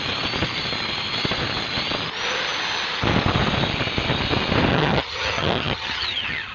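Electric angle grinder grinding down a weld on a steel bar, a loud harsh grinding over the motor's high whine, which jumps up in pitch twice. Near the end the grinder is switched off and its whine falls away as the disc spins down.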